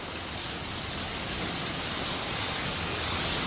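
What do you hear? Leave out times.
Heavy downpour of a summer thunderstorm, a dense steady hiss of rain hammering the courtyard.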